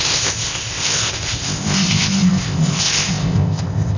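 A beetroot being pulled up by hand from loose soil: leaves and stems rustling with crackling as the root tears free, loudest in the middle. A low steady hum sounds underneath through the middle.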